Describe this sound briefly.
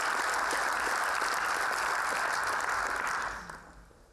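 An audience applauding steadily.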